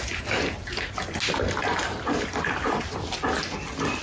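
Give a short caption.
Mother dog licking her newborn puppies clean, a string of faint, irregular wet clicks and smacks.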